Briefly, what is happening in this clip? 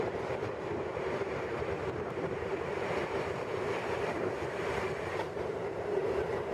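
1964 Budd R32 stainless-steel subway cars running along the platform at speed: a steady loud rumble of steel wheels on rail, with a continuous clickety-clack of wheels crossing rail joints.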